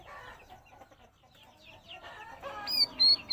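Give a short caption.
Cucak rawis bulbul singing in bursts of rapid chattering phrases with a few high whistled notes, separated by short pauses.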